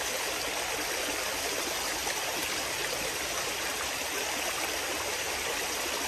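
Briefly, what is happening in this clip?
Shallow creek water running steadily over rocks and through a gold sluice box, an even rushing sound with no breaks.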